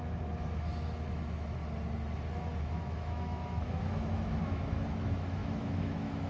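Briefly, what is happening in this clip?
Komatsu PC150-5 excavator's diesel engine running steadily under working load.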